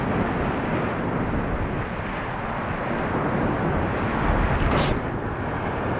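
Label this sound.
river rapids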